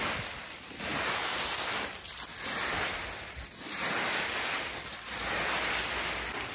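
Garden debris being swept: a run of swishing strokes, about one every second and a half.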